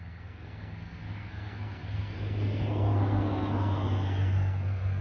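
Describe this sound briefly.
A road vehicle passing by.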